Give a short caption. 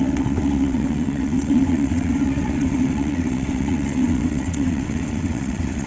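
An engine running steadily.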